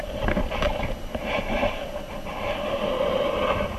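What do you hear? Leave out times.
Muffled rushing and gurgling of river water heard through a submerged camera.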